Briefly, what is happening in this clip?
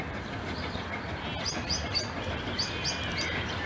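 Songbirds chirping and singing.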